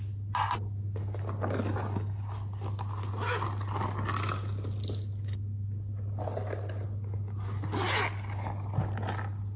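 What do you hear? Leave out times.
Sequins, glitter and small plastic pearl beads poured and shaken from plastic containers onto slime in a glass dish: an irregular rustling patter with scattered sharp clicks from beads and plastic containers, over a steady low hum.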